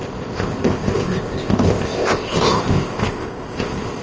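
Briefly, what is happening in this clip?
Cardboard boxes being handled: scraping, rubbing and bumping as a toy box is slid out of its corrugated shipping carton and turned over.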